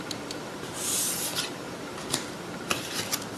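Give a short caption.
Paper flash cards handled on a wooden tabletop.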